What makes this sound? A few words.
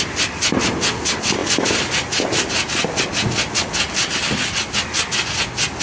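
strobe firework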